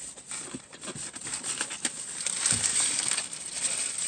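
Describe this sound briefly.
Paper sandwich wrapper and a paper napkin crinkling and rustling as they are handled, in several bursts with small crackles.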